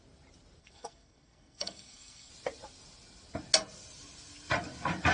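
Metal grill tongs clicking against a gas grill's grate as steaks are laid back on it: a scattered series of sharp clicks, with a faint sizzle coming in about one and a half seconds in as the meat goes onto the hot grate.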